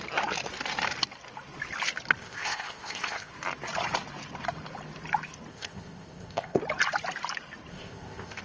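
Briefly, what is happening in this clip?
Hands and small stranded fish splashing in a thin layer of muddy water: irregular splashes and sloshing as the fish are grabbed out of the mud.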